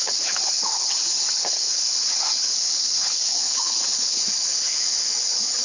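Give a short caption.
Steady high-pitched drone of an insect chorus.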